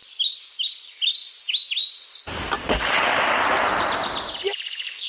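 Birds chirping in a quick repeated series of short falling calls, then a single sharp gunshot-like crack about three seconds in, wrapped in a rushing noise that fades over the next two seconds, with fainter bird calls carrying on.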